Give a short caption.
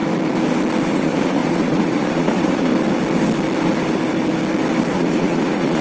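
Car driving at highway speed, heard from inside the cabin: steady road and tyre noise under an engine drone whose pitch shifts slightly now and then.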